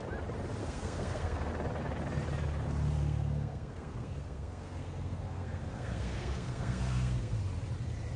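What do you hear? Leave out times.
Race-convoy cars and motorcycles driving past one after another over cobblestones.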